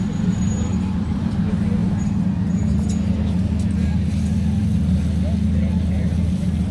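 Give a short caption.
A vehicle engine idling steadily close by, a constant low hum over wet-street traffic.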